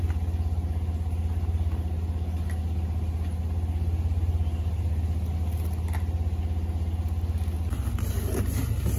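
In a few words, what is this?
motor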